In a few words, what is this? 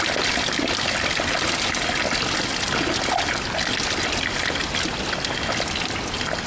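rooster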